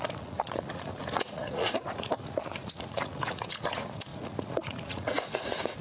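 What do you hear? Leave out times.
Close-miked mouth sounds of eating spicy noodles: wet slurping and sticky chewing, with many small clicks and several longer slurps spread through.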